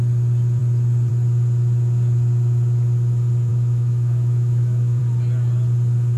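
Steady, loud low drone of an ATR 42-600's twin Pratt & Whitney PW127 turboprops heard inside the cabin, dominated by a deep propeller hum, with the engines at climb power just after takeoff.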